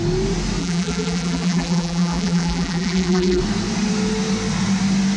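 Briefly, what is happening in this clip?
Bench drill press running steadily while drilling holes in a steel tool holder.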